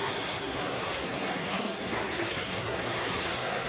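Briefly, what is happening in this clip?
Intermodal freight train cars, truck trailers on flatcars and double-stack containers in well cars, rolling past at speed: a steady rumble of steel wheels on rail, clicking over the rail joints, with a steady ringing tone underneath.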